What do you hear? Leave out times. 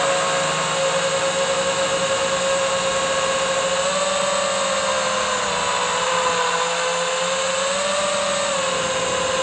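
FPV quadcopter's brushless motors and propellers whining steadily at cruising throttle, the pitch wavering gently up and down as the throttle is eased and added.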